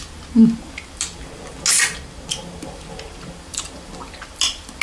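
Snow crab legs being picked apart with a seafood fork: scattered sharp clicks and snaps of shell, the loudest about two seconds in. A short hum of voice about half a second in.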